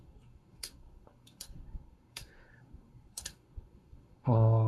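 A handful of sharp computer-mouse clicks, about a second apart with some in quick pairs, then a short held hum from a man's voice near the end.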